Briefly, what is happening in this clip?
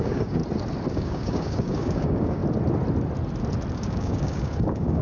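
Thunderstorm wind buffeting a phone's microphone with rain, a loud continuous low rumble.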